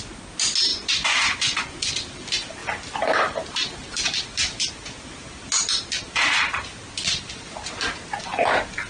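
Irregular string of short, sharp clicks and light clinks, a few louder ones about three and eight and a half seconds in: a hand-held dog-training clicker marking paw touches, and treats handled in a small bowl on the floor.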